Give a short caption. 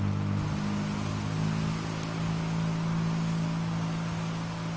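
A low engine hum that steps in pitch a few times early on.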